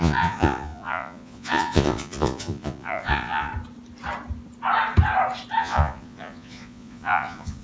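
A young puppy giving short yips and whines in repeated bursts, mixed with sharp taps and clicks.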